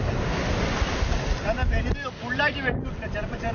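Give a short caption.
Atlantic surf breaking and washing across a tidal rock shelf in a steady rush, with wind buffeting the microphone.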